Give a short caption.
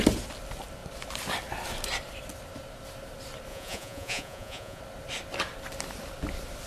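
Two puppies playing and tussling: scattered short bursts of snuffling, panting and scuffling.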